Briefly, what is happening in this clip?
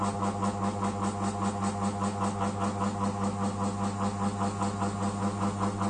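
GMC FC-06-600 600 mm mini ceiling fan running.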